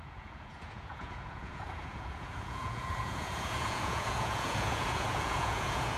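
Metro Gold Line light rail train passing close by: wheels running on the rails with a steady whine, building as the train approaches and loudest as the cars go past.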